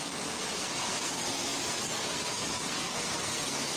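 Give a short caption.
Hand-held hair dryer running steadily, blowing a constant rush of air while hair is blow-dried.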